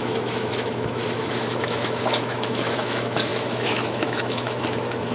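Trading cards being slid off a hand-held stack one by one, a faint soft rustle and light clicking of glossy card stock, over a steady low hum. A short tap at the start as a stack is set down.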